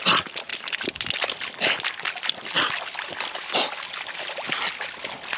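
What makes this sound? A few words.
dog splashing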